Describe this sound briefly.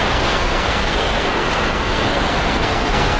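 Waves washing and breaking on a rocky shore, a steady rushing noise.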